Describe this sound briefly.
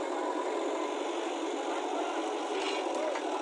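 JCB backhoe loader's diesel engine running steadily while the backhoe arm works.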